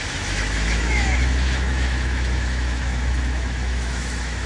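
Low engine rumble of a passing motor vehicle, swelling about half a second in and easing off near the end, over steady outdoor traffic noise with a few faint bird chirps.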